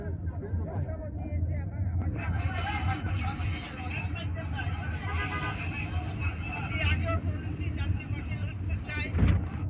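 People talking close to the microphone over a steady low hum, with a short thump near the end.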